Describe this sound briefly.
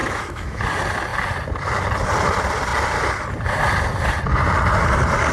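Skis scraping over packed snow through a run of carving turns.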